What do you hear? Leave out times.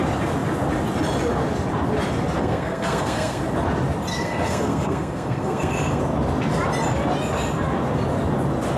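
Narrow-gauge steam train running slowly into a platform, its carriage wheels clicking and clattering over the rail joints as the coaches roll past.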